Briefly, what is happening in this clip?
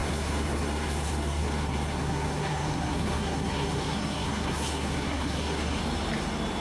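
WDP4D diesel-electric locomotive.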